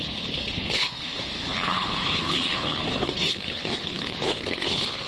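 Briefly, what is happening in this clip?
Motocross dirt bikes racing, heard from on board one bike. Its engine revs hard and rises and falls in pitch through the gears, with other bikes' engines close by. The throttle comes off for a moment a few times.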